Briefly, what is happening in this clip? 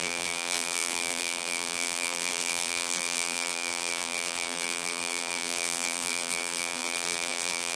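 Night insects trilling steadily, a rapid pulsing chirp with a thin, higher steady whine above it, over the faint crackle of a campfire.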